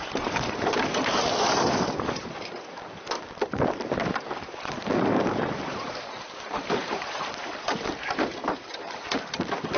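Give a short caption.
Wind buffeting the microphone over water rushing and splashing along the hulls of an A-Class catamaran under sail, swelling and falling in uneven gusts with sharp slaps of spray and chop against the hull.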